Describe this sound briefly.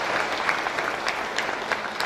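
A large congregation applauding: many hands clapping in a dense wash that slowly thins and quietens.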